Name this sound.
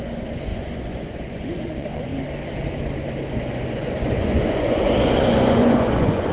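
car engine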